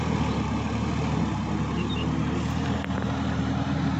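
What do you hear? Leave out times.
Tractor diesel engine running steadily under load while it pulls a rotary tiller through a flooded paddy field.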